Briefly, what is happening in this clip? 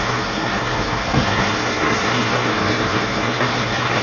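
Paper guillotine running with a steady mechanical hum amid workshop machinery noise, broken by three short sharp knocks.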